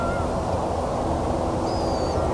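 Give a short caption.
Geese calling in flight.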